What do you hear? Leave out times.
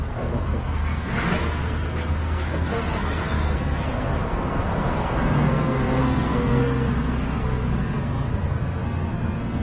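Busy city street traffic: cars and buses passing with a steady rumble of engines and tyres, with slow rises and falls in engine pitch as vehicles pull away.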